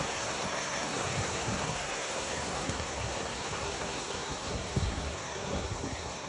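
Creek water rushing steadily over a small rock cascade, with gusts of wind buffeting the microphone, the strongest about four and a half seconds in.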